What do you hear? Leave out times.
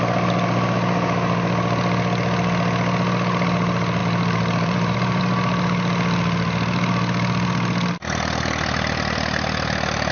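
Vintage farm tractor engine running steadily while pulling a plow through the field.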